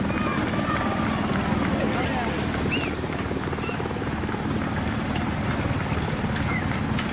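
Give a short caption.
Roadside sound at a pro bike race.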